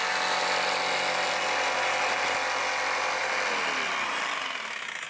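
Hitachi jigsaw running, its reciprocating blade cutting through plywood. About four seconds in its pitch falls, and the saw stops near the end.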